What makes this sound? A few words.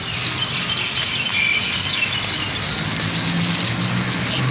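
vehicle engine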